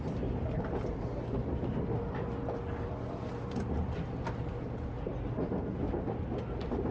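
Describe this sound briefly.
Running noise inside a 700 series Shinkansen passenger car in motion: a steady rumble of the train on the track, with a faint steady hum and a few light clicks.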